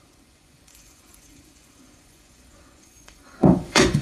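A plastic fidget spinner thrown at a door-mounted mini basketball hoop, striking with two sharp knocks about a third of a second apart near the end, after a few quiet seconds.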